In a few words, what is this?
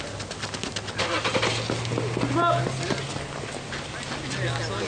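softball bat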